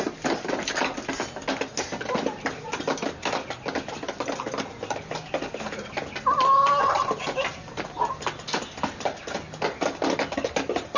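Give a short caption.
Half-grown chickens pecking feed off the floor: a dense, irregular patter of beak taps.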